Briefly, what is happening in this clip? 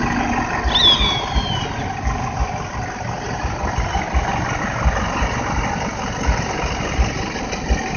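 Mitsubishi L200 Triton pickup's engine idling faintly as the truck creeps forward, under an irregular low rumble.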